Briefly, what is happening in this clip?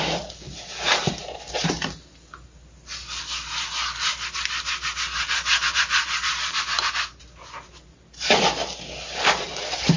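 Hands rubbing over a plastic pumpkin coated in gritty baking-soda paint paste and loose baking soda.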